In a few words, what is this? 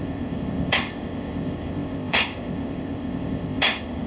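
metronome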